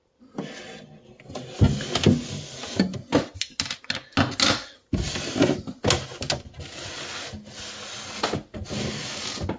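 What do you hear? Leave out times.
Handling noise of a model shipping-container display case being moved and turned on a desk mat: rubbing and scraping with irregular clicks and knocks.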